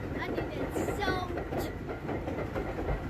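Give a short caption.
Grizzly River Run raft ride's lift conveyor clattering steadily as the raft is carried up the lift hill.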